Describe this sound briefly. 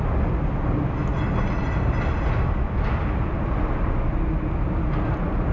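Steady low rumble with a hiss above it aboard a small fishing boat, with no clear rhythm or tone.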